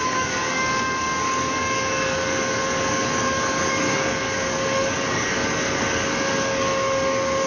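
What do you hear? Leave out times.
Waste-oil-burning furnace running, its oil burner firing and its blower moving air with a steady rush.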